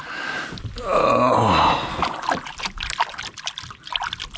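Water trickling and dripping beside a kayak as a hand works in the water. About a second in, a person lets out a short sigh that falls in pitch, followed by scattered small drips and ticks.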